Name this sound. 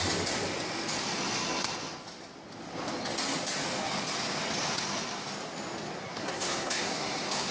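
packing machine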